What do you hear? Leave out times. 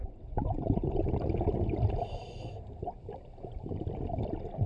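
Scuba divers breathing through regulators underwater: exhaled bubbles gurgling and rumbling in irregular surges, with a few short hisses, all muffled and low-pitched.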